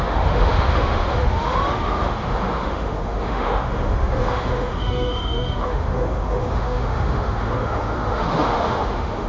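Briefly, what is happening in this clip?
Small propeller aircraft's engine droning steadily as it flies over, with wind noise on the microphone.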